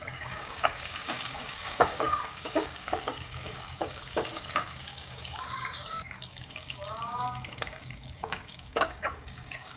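Sliced onions and green chillies sizzling in hot oil in an aluminium pan, the sizzle louder for a couple of seconds just after the chillies go in. A metal spatula clicks and scrapes against the pan as the mix is stirred.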